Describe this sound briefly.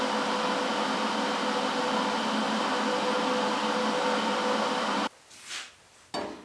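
MIG welding on steel: the welding arc running in long stretches that shift in tone a few times.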